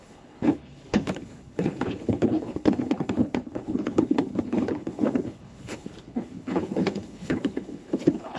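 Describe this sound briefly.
Irregular knocks, clicks and scraping of hands working on plastic fittings, most likely a cable gland being fitted and tightened.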